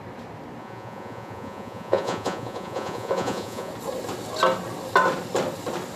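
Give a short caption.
A wooden spoon stirring minced garlic frying in oil in an aluminium pot.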